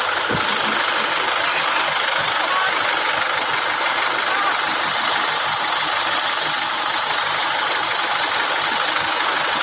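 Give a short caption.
An engine idling steadily.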